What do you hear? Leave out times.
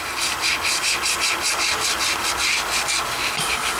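A watercolor brush stroking back and forth across watercolor paper as it spreads black paint.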